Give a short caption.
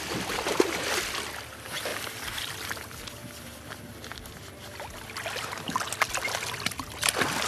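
King salmon thrashing and splashing at the surface beside the boat's hull as it is brought in, in loud surges over a steady low hum.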